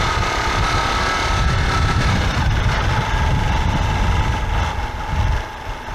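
Motorcycle engine running while riding, with wind buffeting the microphone. A thin whine from the bike drops in pitch about two and a half seconds in.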